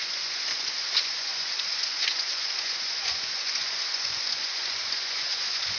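A steady high-pitched hiss, with a few faint clicks about one and two seconds in.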